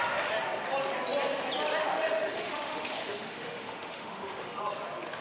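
Indistinct voices of players talking and calling in a large, echoing gymnasium, with occasional rubber dodgeballs bouncing on the wooden court.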